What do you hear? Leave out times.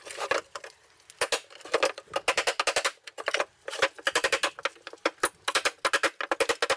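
Dense, rapid clicking, tapping and rattling of metal parts, wires and hand tools as an old sinusoidal electrotherapy unit's wooden box and steel chassis are taken apart.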